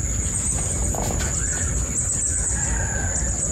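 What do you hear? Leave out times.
Tropical evening ambience.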